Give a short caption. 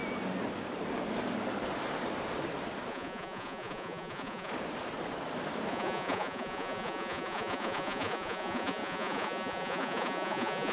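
Waves and surf rushing steadily, with wind noise on the microphone.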